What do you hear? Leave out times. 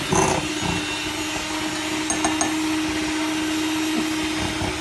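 Electric mixer running steadily, beating sponge cake batter, with occasional knocks.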